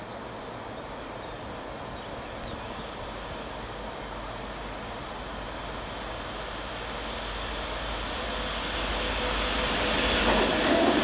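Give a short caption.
Freight train of covered hopper wagons approaching and passing close by.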